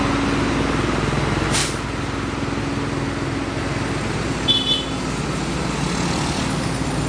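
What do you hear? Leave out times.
Komatsu PC130 excavator's diesel engine running steadily while the machine swings its upper structure on the truck deck.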